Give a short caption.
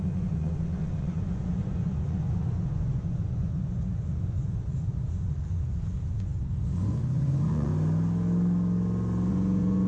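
6.0-litre LS V8 with a Texas Speed 223/226 cam on a 111 LSA, breathing through Kooks headers and a Borla XR-1 muffler, running at low, steady revs.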